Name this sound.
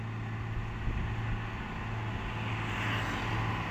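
motor grader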